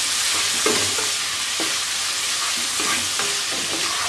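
Sliced onions and whole spices sizzling in hot oil in a karai (wok) as they fry until soft, stirred with a wooden spatula that scrapes across the pan several times over a steady hiss.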